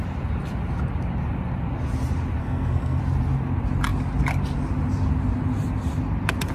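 Steady low outdoor rumble, with a few faint, short clicks about halfway through and again a little later.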